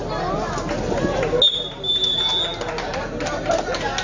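A referee's whistle blown about halfway through, over crowd chatter: a short blast, then a longer steady one of under a second.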